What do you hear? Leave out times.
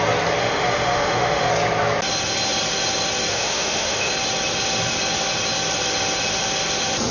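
A large lathe turning and boring a solid steel billet under flood coolant: the machine's steady running with the cutting tool's steady tones over the spray.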